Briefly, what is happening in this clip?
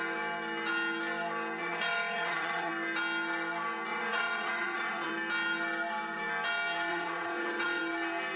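Church tower bells ringing a continuous peal, several bells struck one after another in quick succession so their ringing overlaps.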